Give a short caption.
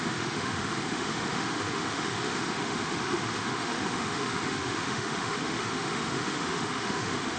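Steady rush of shallow flowing water, an even noise that doesn't change.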